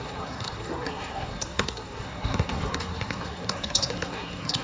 Erchong Floodway, New Taipei City - Play basketball
Play basketball, Aircraft flying through, Rode NT4+Zoom H4n